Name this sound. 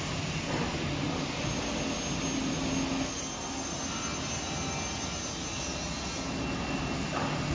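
panel saw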